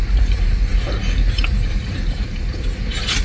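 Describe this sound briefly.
Two people chewing and eating Chicken Big Mac sandwiches.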